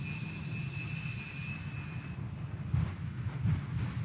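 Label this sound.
altar bell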